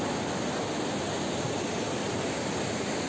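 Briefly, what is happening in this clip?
Fast-flowing mountain river rushing through rapids and pouring over rocks as white water, a steady, loud rush of water.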